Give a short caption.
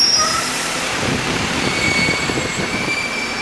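Hong Kong double-deck electric tram running along its street track, heard on board: a rumbling clatter of steel wheels on rail.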